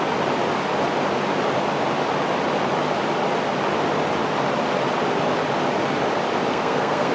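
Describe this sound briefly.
A shop fan running: a steady, loud rushing noise.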